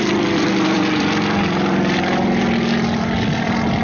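Yak-52's nine-cylinder M-14P radial engine and propeller droning steadily in aerobatic flight, the pitch dropping slightly near the start.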